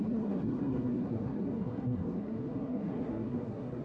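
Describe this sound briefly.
Tokyo Metro 05N-series train's Mitsubishi VVVF inverter traction motors whining in several tones that fall slowly in pitch as the train brakes into a station, over rumbling wheel and running noise that fades as it slows.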